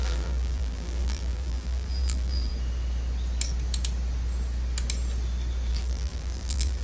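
Scattered clicks of a computer mouse and keyboard, several in quick pairs, over a faint steady low hum.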